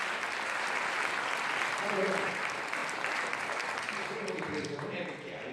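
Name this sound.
applause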